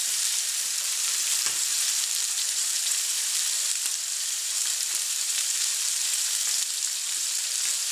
Frying potatoes in a wood burning stove in the farm. São Sebastião da Grama - SP, Brasil - Frying potatoes in a wood burning stove in the farm
Fryng potatoes in the farm. ...Maybe this sound will be usefull for some artistic purpouse, i suppose... Enjoy!
São Paulo, Região Sudeste, Brasil, 16 April 2022